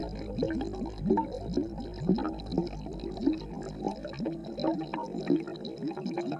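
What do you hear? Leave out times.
Aquarium water bubbling and gurgling.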